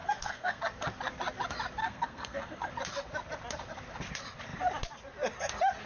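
Open-hand slaps landing on bald heads: sharp smacks roughly every half-second to second, about ten in all. Between them, onlookers laugh and call out.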